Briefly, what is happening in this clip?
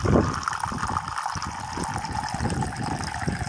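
Small decorative cement fountain running: a thin stream of water pouring from a spout in a pot and splashing steadily into the pool below.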